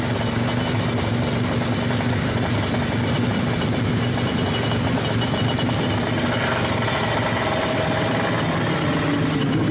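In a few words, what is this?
motorcycle engine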